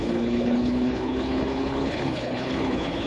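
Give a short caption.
BMW GS Adventure motorcycle engine running on the move, with wind rush.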